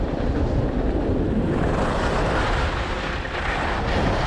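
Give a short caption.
Wind rushing over a body-worn camera's microphone while skiing fast downhill.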